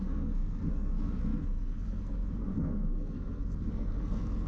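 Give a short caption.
Personal watercraft engine running steadily with a low, even hum, with water splashing at the hull and wind buffeting the microphone.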